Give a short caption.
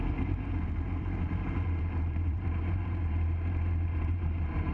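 ATV engine running steadily under way on a dirt trail, its note rising and falling a little now and then with the throttle.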